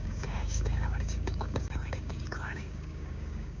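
A person whispering quietly close to the microphone, over a low steady hum with a few faint clicks.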